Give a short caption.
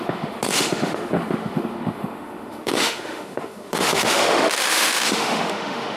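An 18-shot, 200 g consumer firework cake firing its shells one after another, with sharp bangs coming in quick runs.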